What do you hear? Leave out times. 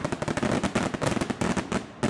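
A daytime fireworks barrage: firecracker bangs going off in a rapid, near-continuous volley.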